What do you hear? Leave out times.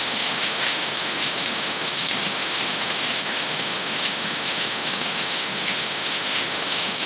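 Heavy rain falling steadily, an even hiss with scattered sharper drip ticks.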